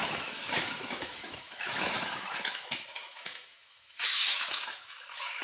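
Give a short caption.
Water poured into a hot wok of frying shallots, garlic and chili hisses and sputters loudly as it hits the oil.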